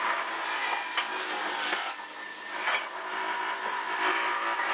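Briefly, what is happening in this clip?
Electric centrifugal juicer running, its motor whining steadily as vegetables are pushed down the feed chute, with a few short, louder grinding rasps as pieces hit the cutter.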